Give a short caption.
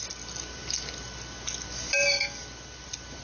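A metal spoon clinks and scrapes against a ceramic plate as it scoops rice cakes and sauce.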